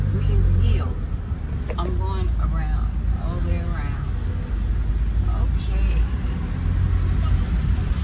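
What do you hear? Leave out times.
Road and engine noise inside a moving vehicle's cabin: a steady low rumble.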